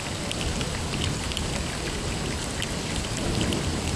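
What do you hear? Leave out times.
Steady rain.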